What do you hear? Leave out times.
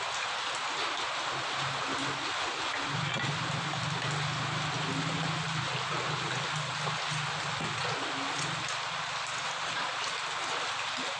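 Steady hiss of rain falling.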